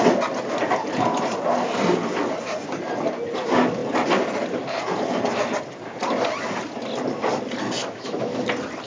Saint-Martin-de-Ré, France - The marina
The very soft sound of the marina during a quiet low tide, on a peaceful and shiny sunday morning.